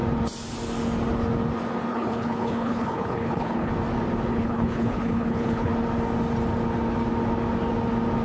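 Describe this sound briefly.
Fire trucks' diesel engines running steadily at high idle, a constant engine hum.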